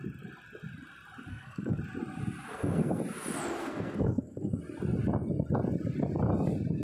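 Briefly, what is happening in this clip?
Car driving on a road.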